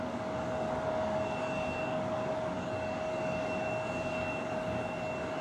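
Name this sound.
people mover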